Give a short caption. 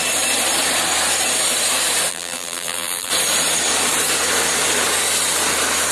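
Borewell drilling rig running steadily while boring for water: a loud, even machine drone with a constant hiss over it.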